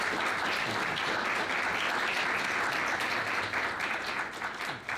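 Audience applauding, dense steady clapping that tapers off near the end.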